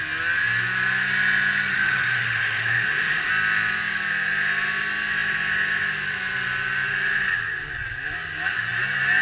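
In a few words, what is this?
snowmobile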